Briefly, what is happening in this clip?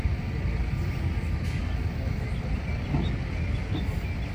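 Outdoor wind rumbling on the phone microphone.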